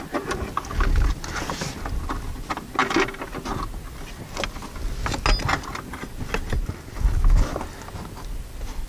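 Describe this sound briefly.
Irregular metal clinks, clicks and knocks, some with dull thumps, from hand-fitting a 1966 Porsche 912's pedal cluster and its pedal linkages.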